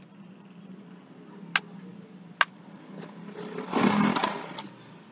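Two sharp clicks, about a second apart, then a rough noisy rush that swells and fades for about a second and a half, over a low steady hum.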